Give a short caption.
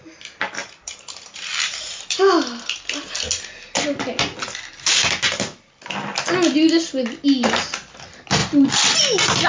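Metal Beyblade spinning tops being launched onto a plastic tray and spinning there, giving many sharp clacks as they strike each other and the tray rim, with several longer rasping bursts from the launcher.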